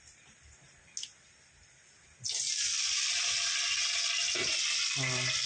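Oil poured into a hot steel kadai, starting suddenly about two seconds in and then sizzling loudly and steadily.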